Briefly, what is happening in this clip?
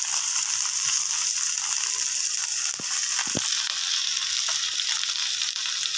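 Oil sizzling steadily in a frying pan as sliced brinjal (eggplant) pieces are dropped in on top of frying onions and garlic, with a few sharp clicks and taps.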